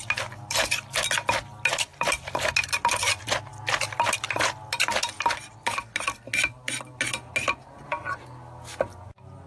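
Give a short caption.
Metal ladle clinking and scraping against the inside of an earthenware mortar as pounded salad is stirred and scooped out.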